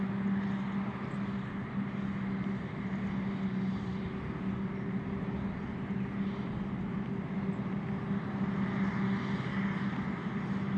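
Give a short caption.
Krone BigX 770 self-propelled forage harvester chopping maize under load: a steady mechanical drone with a strong low hum over a wide rush of noise.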